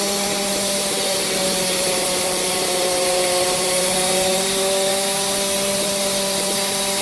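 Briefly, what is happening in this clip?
Small single-seat ultralight helicopter's engine and rotor running, a steady motor drone with a slight waver in pitch.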